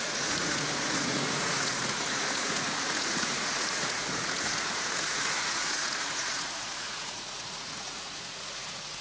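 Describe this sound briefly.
N gauge model electric trains (KATO Tokyu 5000 series and Greenmax 2020 series) running on TOMIX plastic cant track: a steady rolling hiss of small wheels on rail with a faint motor hum.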